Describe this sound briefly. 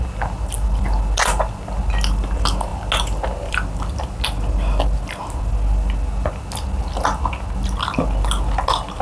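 Close-miked chewing of egusi soup with fufu, fish and meat, with irregular wet clicks and smacks from the mouth and fingers in the food.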